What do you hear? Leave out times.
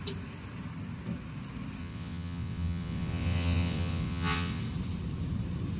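Steady low rumble of a taxi's engine and tyres heard from inside the cabin in city traffic, with brief car horn toots.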